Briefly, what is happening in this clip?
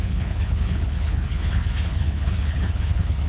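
Freight train's tank cars and a bulkhead flatcar rolling steadily past: a loud, even rumble of steel wheels on rail.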